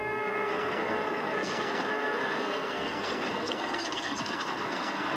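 BMP-1 tracked infantry fighting vehicle on the move: its diesel engine running with a steady, dense clatter and rumble from the tracks.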